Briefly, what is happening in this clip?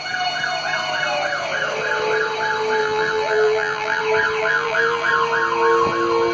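Emergency vehicle sirens from a film soundtrack, played through a TV's speakers.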